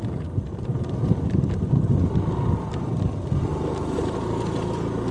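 Wind rumbling on the microphone. About three and a half seconds in, a steady low engine hum sets in, like an engine idling.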